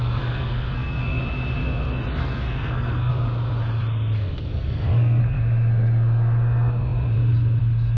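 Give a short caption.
Motorcycle engine running at road speed with wind noise, its note steady but briefly dipping and stepping between pitches a few times as the rider shifts gear.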